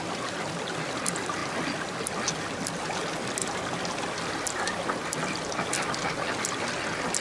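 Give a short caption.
Pearls clicking lightly against one another as they are picked out of a mussel's flesh and gathered in a cupped palm, many small irregular clicks, over a steady hiss of running water.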